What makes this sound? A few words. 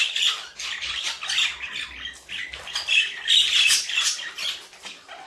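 budgerigar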